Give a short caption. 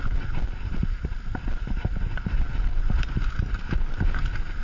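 Mountain bike riding fast down a dirt downhill trail: a steady rumble of the tyres over dirt and rocks, with a constant clatter of knocks and rattles from the bike over bumps.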